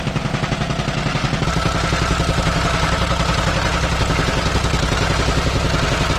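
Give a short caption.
Gas-powered jumping-jack rammer running, its foot pounding the soil subgrade in a rapid, even beat as it compacts the base before the concrete pour.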